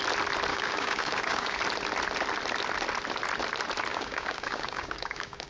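Crowd applause, many hands clapping in a dense patter that fades out near the end. There is a short whistle right at the start.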